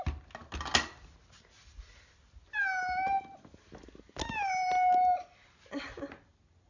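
A cat meowing four times from inside a plastic pet carrier, long drawn-out cries of a timid cat upset at being shut in. Two sharp knocks sound shortly after the first cry.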